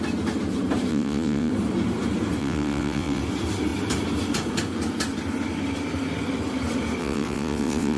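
Steady loud rumble of forge-workshop machinery, with scattered sharp metallic clicks and clinks over it.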